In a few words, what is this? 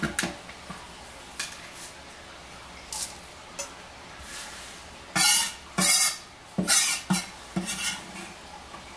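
knife chopping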